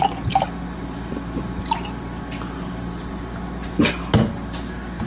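Stout draining from an upturned coconut through a small spout into a glass, a faint trickle with a few soft drips at the start. Two sharp knocks, about four seconds in, are the loudest sounds.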